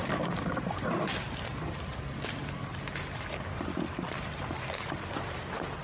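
Goats browsing in leafy bushes: leaves and twigs rustling and snapping as they pull and chew foliage, in short irregular crackles, with a louder brief rustling burst about a second in.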